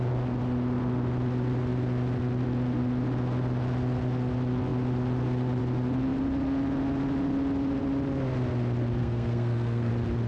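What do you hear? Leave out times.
Senior Telemaster RC plane's engine and propeller at takeoff power, heard from a camera on the wing.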